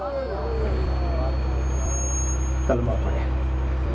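Steady low hum, with faint voices in the first second and a brief thin high whistle about two seconds in.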